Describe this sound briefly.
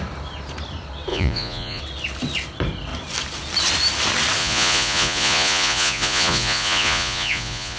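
Chickens calling with short, high clucks and peeps repeated throughout.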